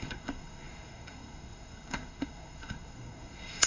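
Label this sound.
computer mouse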